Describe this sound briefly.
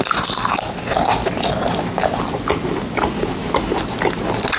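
Close-miked biting and crunching of hard, shell-shaped cola-flavoured space candies: many sharp cracks in quick succession as the candy shells break between the teeth, with chewing in between.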